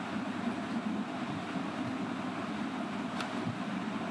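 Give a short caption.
Steady, loud hum and hiss of background noise, like a fan.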